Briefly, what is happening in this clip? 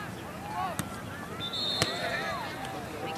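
Soccer spectators and players shouting and calling across the pitch, short voices coming and going.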